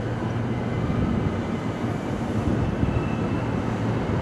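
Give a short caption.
Approaching electric commuter train: the rumble of its wheels on the rails and its motors grows steadily louder as it nears.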